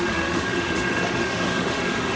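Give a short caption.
Stainless-steel passenger cars of a long circus train rolling past, steel wheels running on the rails, with a steady high whine over the rumble.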